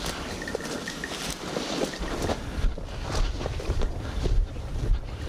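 Wind buffeting the microphone, a low rumble that comes on about one and a half seconds in, over irregular rustling and crunching of dry bracken as someone walks through it.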